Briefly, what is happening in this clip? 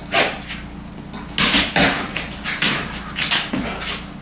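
Dog playing with a giant plush teddy bear: irregular scuffles and thumps as the toy is nosed, pulled and shoved across the floor.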